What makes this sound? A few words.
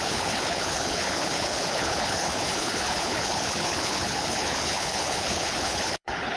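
stream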